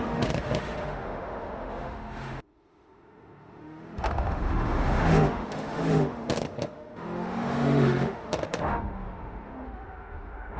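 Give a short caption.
Mercedes-AMG E63's 4.0-litre twin-turbo V8 driven hard on a track.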